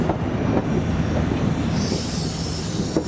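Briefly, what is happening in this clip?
Irish Rail Mark 3 passenger carriages rolling through station pointwork: wheels clicking over rail joints and points.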